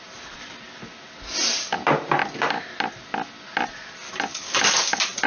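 Cardboard shipping box being opened out by hand: a rustle about a second in, then a run of sharp taps, scrapes and knocks of cardboard flaps and styrofoam packing, busiest near the end.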